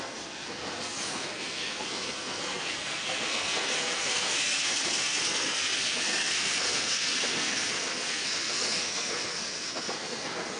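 Double-stack container train's freight cars rolling past, steel wheels running on the rails in a steady rolling noise. A hiss comes in about three and a half seconds in, and the train is loudest through the middle, then eases slightly near the end.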